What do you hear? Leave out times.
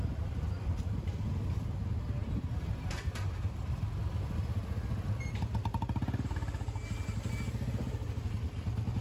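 Several motorcycle and scooter engines running at idle close together, a steady low rumble, with occasional knocks and people talking in the background.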